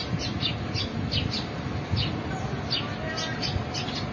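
Small birds chirping: short, high notes that each drop in pitch, repeated irregularly several times a second, over a low background rumble.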